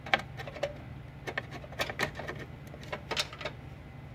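Irregular plastic clicks and knocks of cables and a small connector plug being handled among the wiring inside a PC case, about ten in all, over a low steady hum.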